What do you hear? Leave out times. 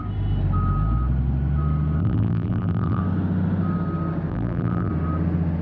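Diesel engine of a motor grader running under load, its pitch rising and falling.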